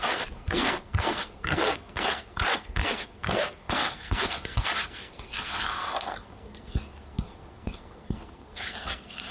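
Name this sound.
flour sieve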